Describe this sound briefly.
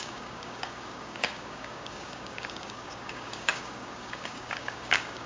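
Small plastic spatula scraping and tapping against a Popin' Cookin' plastic tray while stirring a powder mix into a damp dough: irregular light clicks and scrapes.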